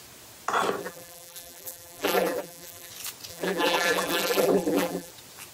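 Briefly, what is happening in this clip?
Oreo cookies pulled from their plastic package tray and set down on a snack tray: faint rustles and scrapes in five short spells.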